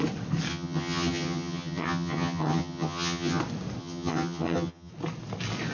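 A spatula folding airy coffee sponge batter in a glass bowl: soft wet squelches and scrapes of the blade through the foam and against the glass, a stroke at a time, loudest about two seconds in and again between four and five seconds in. The sound drops away abruptly just before five seconds in.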